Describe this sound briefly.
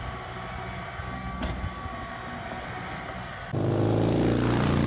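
Kubota L3901 tractor's three-cylinder diesel engine running while working a front-end loader in snow.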